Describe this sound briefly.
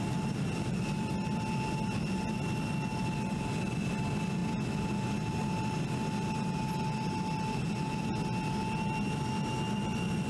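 Jet airliner cabin noise at a window seat over the wing, with the flaps extended.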